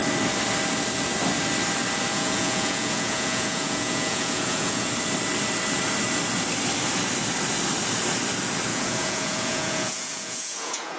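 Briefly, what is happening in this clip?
Mazak Space Gear 48 CNC laser cutter running: a steady loud hiss with a couple of faint steady whine tones.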